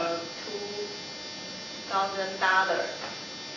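A person's voice speaking a few short phrases, over a steady electrical buzz and hum that runs beneath the whole recording.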